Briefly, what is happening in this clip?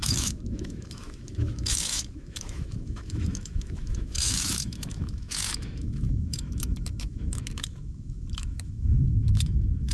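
Via ferrata lanyard carabiners (Edelrid Cable Kit Lite) clinking and scraping on the steel safety cable, in many short metallic clicks.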